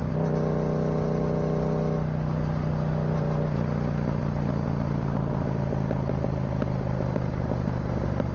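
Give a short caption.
Yamaha XSR700's 689 cc parallel-twin running through an Akrapovic carbon full exhaust with the dB killer removed, cruising at highway speed. The exhaust note holds steady and sags slowly.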